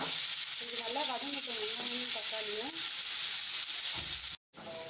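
Chopped onion and tomato sizzling in hot oil in an aluminium kadai, stirred with a metal slotted spoon that clicks and scrapes against the pan. The sizzle stops dead for a moment near the end.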